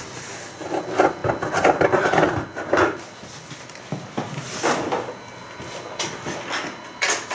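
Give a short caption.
Hands handling a cardboard shipping carton sealed with packing tape: several sharp knocks and scrapes on the box.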